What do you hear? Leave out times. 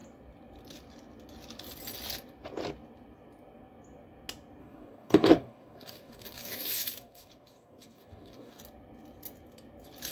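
Metal hand tools and parts clinking and rattling as they are handled.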